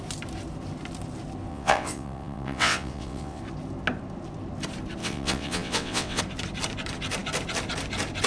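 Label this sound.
knife chopping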